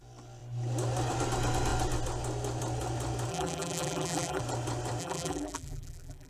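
Domestic sewing machine stitching a narrow hem in white dress fabric: the motor starts up, runs a fast, even string of stitches for about five seconds, then stops.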